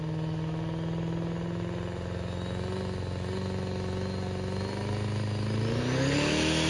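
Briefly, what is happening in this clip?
Diesel engine of a Chevrolet Silverado heavy-duty pickup at full throttle pulling a sled.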